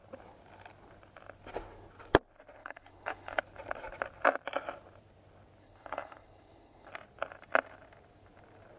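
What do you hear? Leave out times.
Walking stick knocking and scraping on rock as it is moved about, heard through the GoPro mounted on top of it: irregular sharp knocks with short scuffing sounds between them.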